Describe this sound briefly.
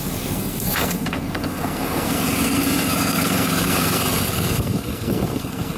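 Alexander Dennis Enviro400 double-decker bus heard from inside as it comes to a stop, its engine running steadily.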